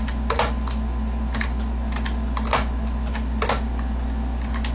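Computer keyboard keys pressed one at a time: a few separate sharp clicks about a second apart, over a steady low hum.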